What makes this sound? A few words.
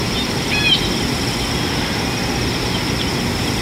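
insects and birds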